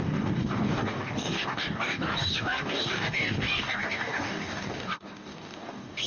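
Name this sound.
gull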